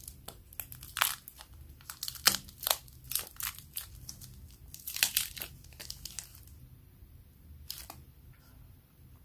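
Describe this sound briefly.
Plastic wrapper of an ice cream bar crinkling and tearing as it is peeled off, in irregular clusters of sharp crackles with short pauses.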